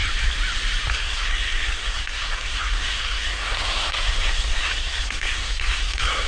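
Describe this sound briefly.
Caving rope squeaking through the descender as the caver abseils down the shaft, in a series of short squeaks, with scattered sharp clicks of gear.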